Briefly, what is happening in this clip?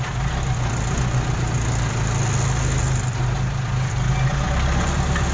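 Case backhoe loader's diesel engine running steadily, heard from the operator's seat as the machine moves.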